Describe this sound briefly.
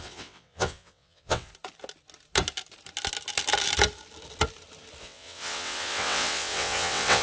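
A rapid, irregular series of sharp knocks and cracks, as of work on wood, with short rushes of noise between them.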